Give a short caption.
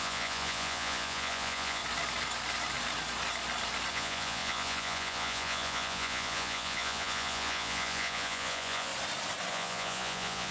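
Animal-feed pellet mill running steadily, a loud continuous machine hum and rumble.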